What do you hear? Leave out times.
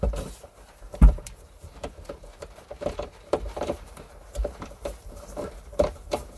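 Irregular clicks, taps and knocks of hands working at a car's tailgate, over a low rumble.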